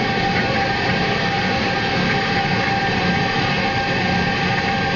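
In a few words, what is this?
electric guitar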